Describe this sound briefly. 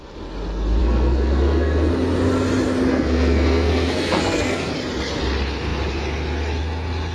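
Heavy diesel trucks running and pulling away along a road, a deep engine drone that changes abruptly a few times.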